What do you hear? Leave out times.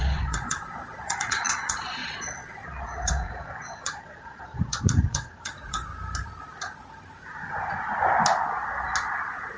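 Micrometer thimble ratchet clicking in short irregular runs as it is closed onto a valve spring compressed to coil bind in a bench vise, with a few soft knocks from handling.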